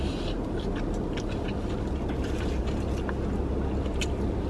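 Eating sounds: a plastic fork scraping and tapping a takeout bowl, with soft chewing, over a steady low hum inside a car's cabin.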